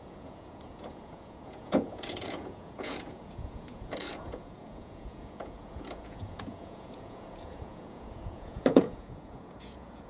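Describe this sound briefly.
Scattered metal clinks, clicks and knocks of a socket ratchet and the battery hold-down clamp being worked.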